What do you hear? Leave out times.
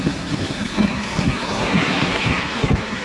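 Wind buffeting the microphone in irregular gusts over the steady hiss of a vehicle's tyres on a wet road.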